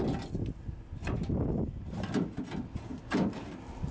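A few irregular metallic knocks and scrapes from hand work on the drive pulley of a John Deere combine's tailings auger, which has snapped. The loudest knock comes a little past three seconds in.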